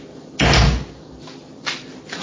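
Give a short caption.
Kitchen knocks and bumps as a plate is fetched.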